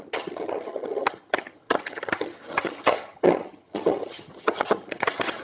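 Hockey stick and pucks on a plastic shooting pad: a series of sharp clacks and knocks as pucks are pulled onto the blade and fired as wrist shots at a canvas shooting target.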